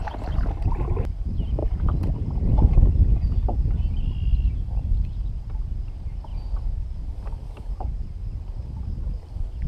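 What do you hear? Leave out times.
Kayak being paddled on a lake: paddle strokes and water sounds over a low rumble that swells and fades.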